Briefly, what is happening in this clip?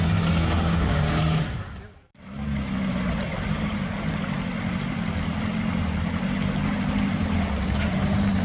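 Off-road 4x4's engine revving hard and easing off again and again under heavy load as it crawls through a muddy creek gully.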